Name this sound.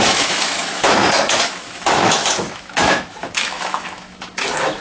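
stick blows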